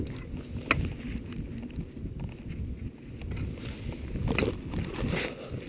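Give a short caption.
Wind buffeting the microphone with a steady, uneven rumble. A few sharp clicks and knocks come through it, from the climber's ice axe, carabiner and rope being handled against rock and snow.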